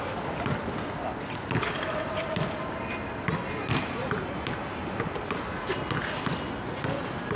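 Basketball dribbled on a hard outdoor court: sharp single bounces about one a second, coming quicker toward the end.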